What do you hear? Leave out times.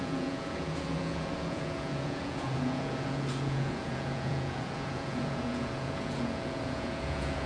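Steady mechanical hum with several held tones and a faint hiss, from machinery running in a workshop.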